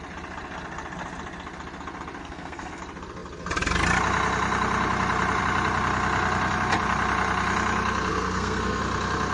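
Swaraj 855 FE tractor's diesel engine running steadily, then suddenly louder a little over a third of the way in and staying there, as it works to pull its loaded trolley stuck in mud.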